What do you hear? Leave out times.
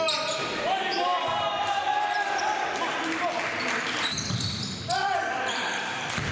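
Live basketball game sound: sneakers squeaking on the hardwood floor and the ball bouncing on the court, with indistinct shouts from the players.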